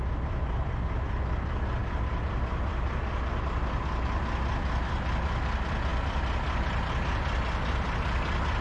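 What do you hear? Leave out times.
Semi-truck's heavy diesel engine idling steadily: a constant low drone with a faint steady whine above it.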